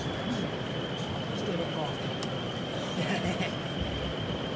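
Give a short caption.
OO gauge model train, a long rake of open wagons, running along curved track.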